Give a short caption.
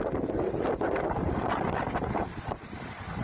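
Wind buffeting the microphone in a steady loud rumble, with bits of crew voices coming through at times.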